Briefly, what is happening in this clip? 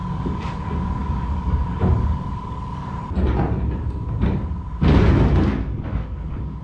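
Clunks and a rattling scrape of metal in a shop, with the low rumble of a truck cab rolling on wheel dollies over concrete.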